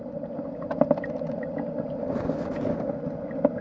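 A steady low hum with a few light clicks, about a second in and again near the end.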